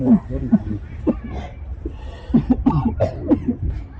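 A person coughing repeatedly, a run of short, sharp coughs in quick succession.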